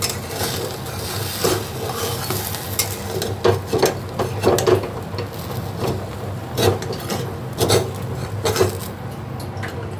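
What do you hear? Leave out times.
Metal spatula scraping and tapping against a wok as it loosens the edges of a rice-and-coconut pancake, over a faint steady sizzle.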